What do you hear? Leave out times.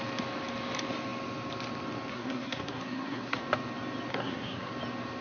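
Steady hum of running computer equipment, with several steady tones over a low noise.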